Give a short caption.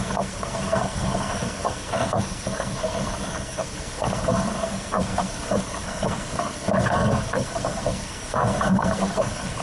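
Small waves lapping and slapping against a fishing kayak's hull, with irregular light knocks and splashes.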